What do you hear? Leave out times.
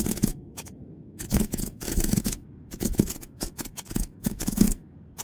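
Computer keyboard typing in quick bursts of keystrokes separated by short pauses.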